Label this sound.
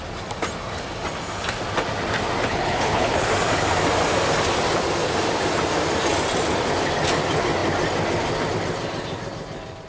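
train horn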